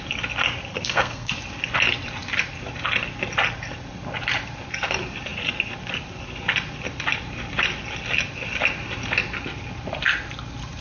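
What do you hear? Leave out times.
A person chewing and biting tender stewed oxtail.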